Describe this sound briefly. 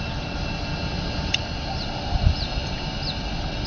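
Birds calling outdoors.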